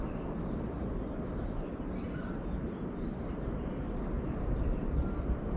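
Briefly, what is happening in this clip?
Steady wash of ocean surf with faint bird calls.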